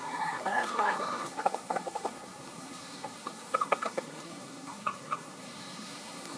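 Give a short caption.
Chickens clucking softly in several short runs of quick clucks.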